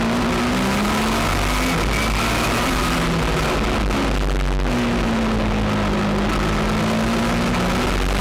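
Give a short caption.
U.S. Legend car's Yamaha four-cylinder motorcycle engine running hard on track, its pitch rising and falling slowly several times with the throttle.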